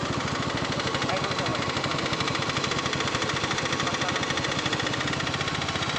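Motorcycle engine running steadily at low revs while the bike rolls slowly, a fast, even throb of firing pulses.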